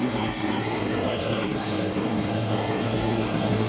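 JR East E257 series 2000-subseries electric limited-express train pulling out of the station, its cars running steadily past close by with the noise of wheels on rail and a steady hum.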